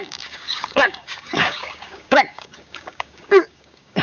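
A dog barking, several short single barks about a second apart.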